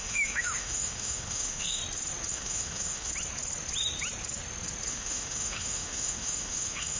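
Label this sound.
insects and birds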